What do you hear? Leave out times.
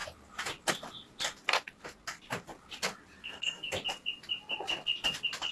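Small metal clicks and taps as a Walbro chainsaw carburetor is taken apart by hand and its cover and tiny screws are handled on a wooden bench.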